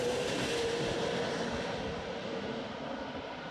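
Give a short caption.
Twin-engine Airbus A320-family jet airliner on final approach with its gear down, passing low overhead.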